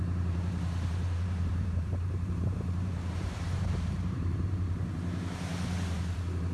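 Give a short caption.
Steady low drone of a power yacht's engines while under way, with water rushing past the hull and wind on the microphone.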